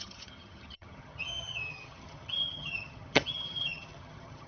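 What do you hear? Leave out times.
Secretary bird kicking a rubber snake.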